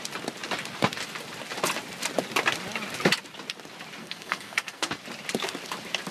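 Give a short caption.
Hailstones falling and striking, a dense irregular patter of sharp clicks and ticks over a steady hiss.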